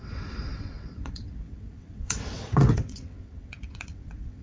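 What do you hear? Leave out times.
Finch Cherry Bomb folding knife being worked open and closed by hand as its pivot action is checked for play and blade drop: a few sharp clicks of the blade.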